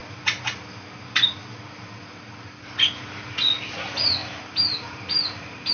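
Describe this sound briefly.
Brown-throated sunbird (wiceh, kolibri kelapa) calling.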